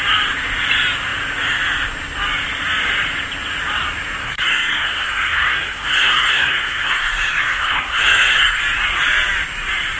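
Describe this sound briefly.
A rook colony calling: many rooks cawing at once in a continuous chorus of harsh, overlapping caws with no pause.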